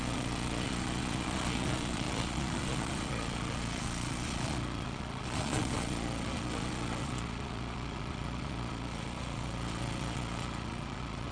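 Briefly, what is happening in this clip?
The 14 hp petrol engine of a PRO-14HP wood chipper runs steadily at working speed.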